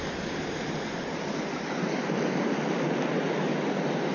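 Steady wash of shallow seawater lapping and rippling, a continuous even rush with no distinct strokes.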